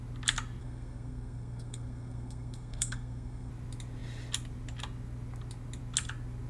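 Scattered computer keyboard and mouse clicks, irregular and a second or more apart, a few of them sharper, over a steady low hum.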